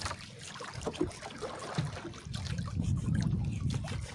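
Sea water lapping and sloshing against the hull of a small outrigger canoe, louder in the second half, with small knife taps and scrapes on a wooden paddle blade as the flesh is cut from a fish.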